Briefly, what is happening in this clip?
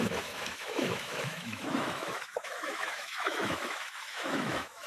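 Water splashing and pouring as plastic buckets are dipped into a shallow pond and emptied out, one after another in uneven surges: the pond is being bailed dry by hand.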